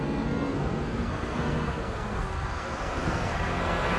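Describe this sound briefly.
Road traffic on a city street: engines running low and steady, with a vehicle passing close by.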